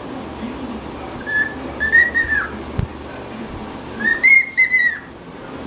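Cockatiel whistling two short phrases a couple of seconds apart, each a few quick notes at about the same pitch, ending on a falling note.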